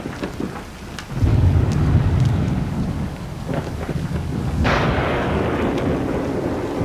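Thunderstorm sound of rain and thunder: scattered crackling at first, then a deep rumble sets in about a second in, and a sharp thunderclap breaks about four and a half seconds in and rolls away.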